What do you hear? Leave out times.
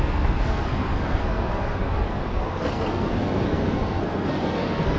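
Surf washing up onto the beach in a steady hiss, with wind buffeting the microphone in a low rumble.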